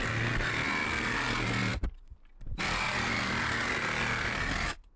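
Cordless jigsaw with a metal-cutting blade sawing through the thin sheet-steel roof panel of a van, a steady high buzzing cut. It runs for about two seconds, pauses for about a second, then cuts again and stops about four and a half seconds in.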